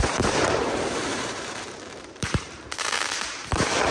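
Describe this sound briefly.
Consumer 1.4G fireworks going off.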